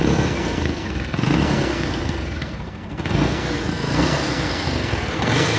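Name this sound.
motorcycle engine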